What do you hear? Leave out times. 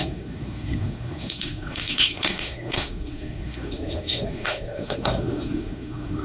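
Plastic pop tube (corrugated fidget tube) being stretched and bent, giving many sharp, irregular clicks and pops.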